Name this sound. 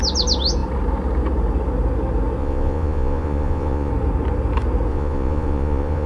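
bird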